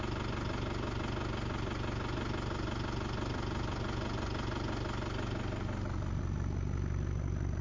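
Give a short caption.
A vehicle's engine running, heard from inside the cabin.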